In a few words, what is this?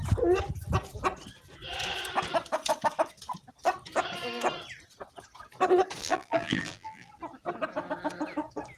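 farm animals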